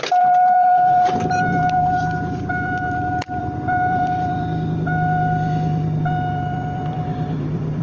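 2001 GMC Sierra 2500HD pickup's engine cranking briefly, catching about a second in and settling into a steady idle. A dashboard warning chime beeps in about six long tones over it and stops near the end.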